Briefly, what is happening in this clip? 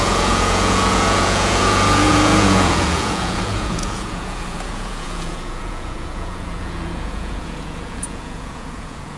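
Subaru EJ25 2.5-litre flat-four engine started.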